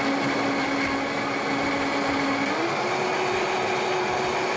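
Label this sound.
blender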